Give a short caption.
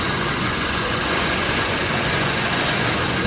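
Honda Vezel's four-cylinder petrol engine idling steadily, heard close with the bonnet open.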